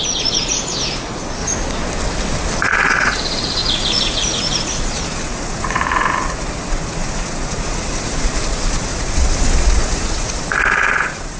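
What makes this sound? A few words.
frog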